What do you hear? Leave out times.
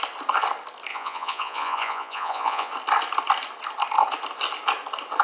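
Close-up mouth sounds of raw cornstarch being eaten off a spoon: a continuous run of small crunching, squishing clicks as the powder is chewed.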